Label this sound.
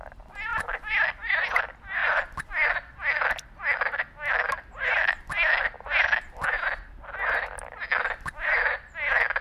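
frog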